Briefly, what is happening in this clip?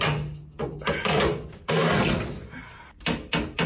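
Grow-light fixture knocking and clattering against the glass shelf and metal frame of an IKEA glass cabinet as it is worked into place. The sound is a series of about ten sharp knocks.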